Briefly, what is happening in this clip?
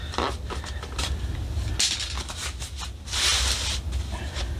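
Scattered clicks, knocks and rattles of a folding camping cot being taken apart, its poles unclipped and pulled out of the plastic leg fittings, with the bed fabric rustling. A steady low rumble runs underneath.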